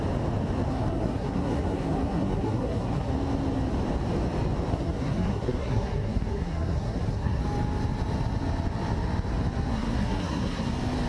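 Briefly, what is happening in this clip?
Kawasaki Ninja 300 parallel-twin engine running hard on track.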